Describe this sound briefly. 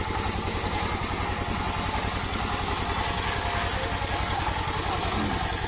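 Single-cylinder stationary diesel engine running steadily with a fast, even firing beat, belt-driving a band sawmill before the cut.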